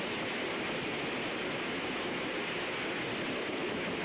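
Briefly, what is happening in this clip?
Steam-hauled passenger train running at steady speed, heard from a coach window: a continuous rush of wheels on rail and passing air, unchanging in level.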